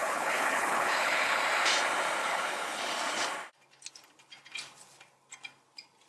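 A loud, steady hiss lasting nearly four seconds that cuts off abruptly, followed by a scatter of small light clicks and ticks as a small rusty toy gear is handled in gloved fingers.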